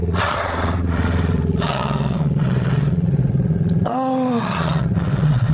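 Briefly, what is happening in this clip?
Yamaha sport motorcycle's engine running steadily with a fine even pulse.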